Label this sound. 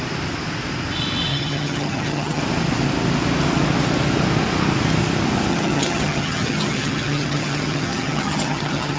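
background noise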